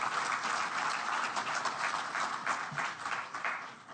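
Audience applauding, a dense patter of many hands clapping that dies away near the end.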